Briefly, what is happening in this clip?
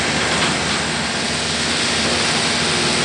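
Engine of an Aquarius stationary concrete pump running steadily under load while the pump works.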